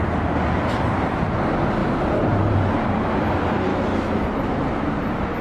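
Steady road traffic noise on a city street, with a bus driving past close by.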